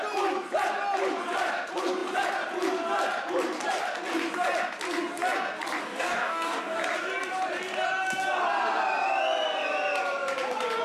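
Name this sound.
crowd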